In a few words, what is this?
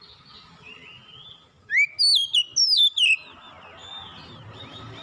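magpie-robin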